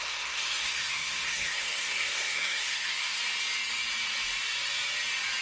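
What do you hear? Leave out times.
A few light clicks.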